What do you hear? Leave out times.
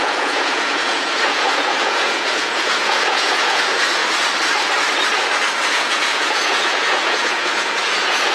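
Covered hopper cars of a potash freight train rolling steadily past on the rails: a continuous rumble of wheels on rail, with the wheels clicking over the rail joints.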